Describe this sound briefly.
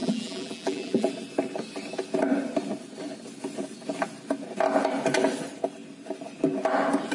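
Hand-driving screws into a Blum Aventos lift-up mechanism on a cabinet side panel with a screwdriver: irregular clicks, knocks and scraping of metal fitting and tool against the board, over a steady low hum.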